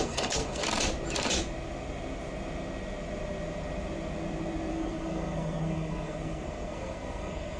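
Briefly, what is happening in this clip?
Union Special 35800 feed-off-the-arm double-needle chainstitch machine sewing denim.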